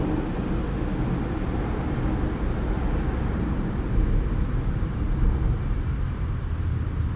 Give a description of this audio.
Au bord de la Via Rhôna sous le pont suspendu de Seyssel qui enjambe le Rhône, les bruits rythmés du passage des véhicules, quelques sons de la nature . Zoom H4npro posé verticalement les bruits du vent sur la bonnette reste dans des proportions acceptables et manifestent sa présence.